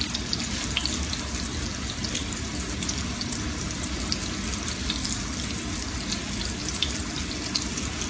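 Breaded skin-on salmon fillets frying in hot grease in a frying pan: a steady sizzle with many small scattered pops and crackles.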